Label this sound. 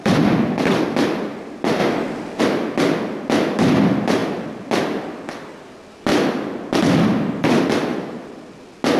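firecrackers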